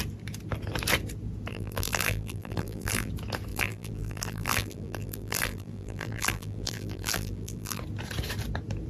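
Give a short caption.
Sticky clicks and pops of soft clay being pulled from a mold and squeezed between the fingers.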